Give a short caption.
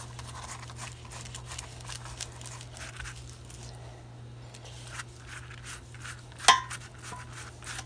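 Silicone pastry brush rubbing olive oil across folded flour tortillas on a metal baking tray: soft, scratchy brushing strokes.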